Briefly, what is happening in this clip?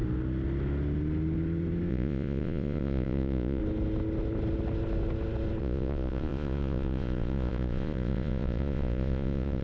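2022 BMW S 1000 R's inline-four engine running steadily while the bike is ridden.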